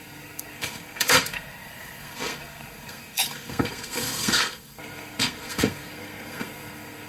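Hands working at an electrical control box: several sharp clicks and knocks, the loudest about a second in, with a short rustle around four seconds, over a faint steady electrical hum.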